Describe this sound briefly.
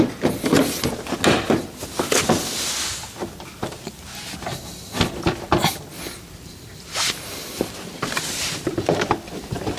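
Irregular knocks, taps and thuds of a plastic BMW 5 Series M Sport front bumper cover being handled and offered up to the front of the car.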